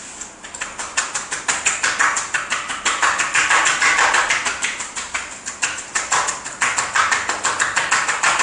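Quick, even percussive taps of a groomer's hands on a dog's back, about six or seven a second, as a tapping massage.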